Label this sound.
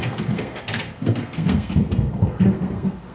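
upstairs dog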